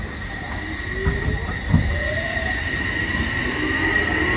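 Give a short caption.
Odakyu Line electric commuter train pulling out and accelerating past, its motor whine rising in pitch and growing louder.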